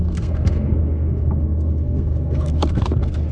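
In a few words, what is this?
fishing pliers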